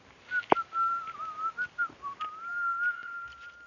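Human whistling: a single wavering note, mostly level with a few small dips, held for about three and a half seconds. A sharp click sounds just as the whistle begins.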